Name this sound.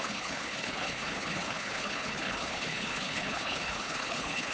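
diesel locomotive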